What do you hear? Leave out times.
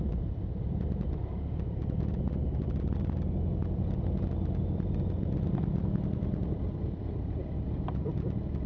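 Motorcycle engine running steadily at low speed as the bike is ridden through slow manoeuvres, heard from a helmet-mounted camera with a low rumble of wind on the microphone.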